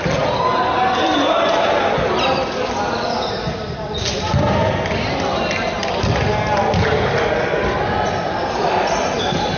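Indistinct chatter of players' voices in a reverberant sports hall, with a few thuds of a ball bouncing on the wooden floor. The loudest thud comes about halfway through.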